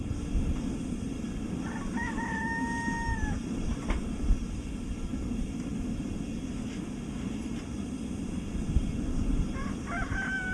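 A rooster crows twice, about one and a half seconds in and again near the end, each crow a held call that drops off at its end. A steady low rumble runs underneath.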